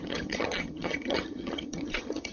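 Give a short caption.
Close-miked eating: a person biting and chewing crunchy food, with a dense run of short crisp crunches and mouth clicks.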